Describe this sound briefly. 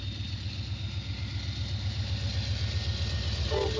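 An Amtrak GE Genesis P42DC diesel locomotive and its passenger cars approach, pass close by and run away.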